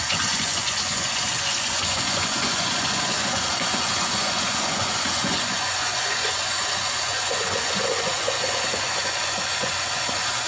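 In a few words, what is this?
pouring water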